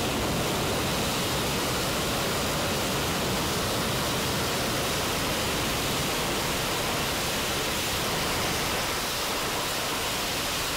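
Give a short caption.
English Electric Lightning F.6's twin Rolls-Royce Avon turbojets running at high power on a ground run, a very loud, steady rushing noise.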